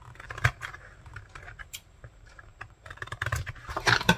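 Scattered light taps and clicks of paper and tools being handled on a craft desk, then a louder rustle of paper near the end as a page of a spiral-bound sketchbook is turned.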